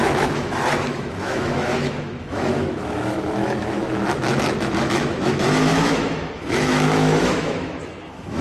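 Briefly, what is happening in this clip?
Grave Digger monster truck's supercharged V8 engine revving hard in repeated surges, the pitch rising and falling as the throttle is worked.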